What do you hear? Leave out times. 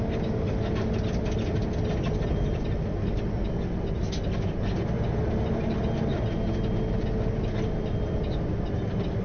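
Peterbilt semi truck's diesel engine running steadily under way, with road and cab noise, heard from inside the cab. A few sharp clicks are scattered through it.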